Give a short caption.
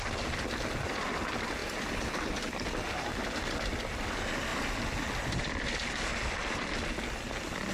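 Mountain bike rolling fast down dirt singletrack: steady rumble of tyres on dirt with rattles and knocks from the bike over bumps, and wind buffeting the camera microphone.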